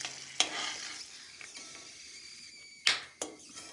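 A metal slotted spoon scraping and knocking against a steel kadhai as fried almonds are lifted out of ghee that sizzles faintly, then almonds clattering onto a steel plate. The loudest knocks come about three seconds in and again near the end.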